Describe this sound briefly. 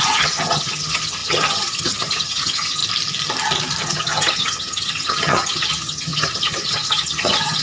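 Sliced onions sizzling in hot mustard oil in an aluminium kadhai, steady throughout. Short scrapes and taps of a metal slotted skimmer against the pan are scattered through it as the fried onions are scooped out.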